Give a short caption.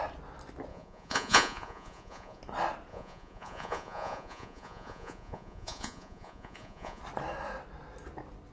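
Metal spoon clinking and scraping against a dish, with short sharp breaths in between.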